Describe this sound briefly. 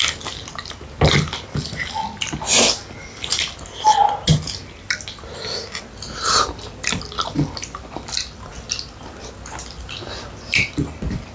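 Close-miked eating sounds of two people eating rice and chicken curry with their hands: irregular wet chewing and lip smacks, with soft squishes as the rice is mixed by hand on steel plates.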